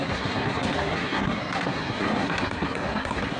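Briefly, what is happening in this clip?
A dense, unbroken barrage of firecrackers exploding: rapid sharp cracks and bangs over a constant crackle.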